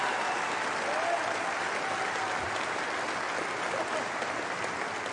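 Large theatre audience applauding and cheering, with a few whoops in the first second or so. The applause holds steady and then begins to ease near the end.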